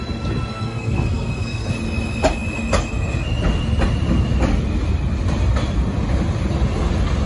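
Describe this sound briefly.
R160A-2 subway train with Alstom propulsion pulling out of an elevated station and running away down the track, with a steady rumble.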